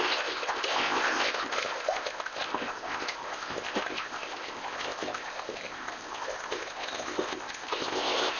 when i arrived in Sinazongwe in June, water levels of the lake were still very high... also the soundscapes at the lake were very different from what i had experienced in August 2016...
Southern Province, Zambia